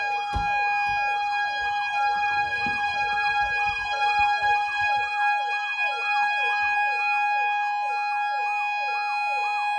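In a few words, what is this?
alarm siren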